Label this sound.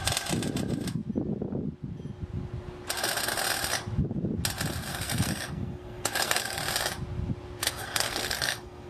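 welder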